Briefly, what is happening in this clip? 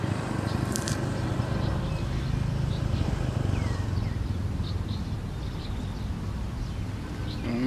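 Small birds chirping in short high calls over a steady low background rumble.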